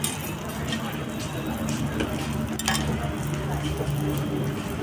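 Roti canai and a fried egg sizzling on a flat griddle, a steady frying hiss, with sharp clicks of the metal spatula against the griddle near the start and about three seconds in.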